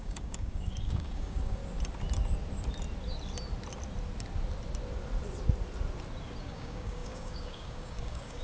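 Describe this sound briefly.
Outdoor lakeside ambience: birds chirping over an uneven low rumble of wind on the microphone.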